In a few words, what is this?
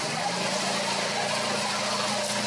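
engine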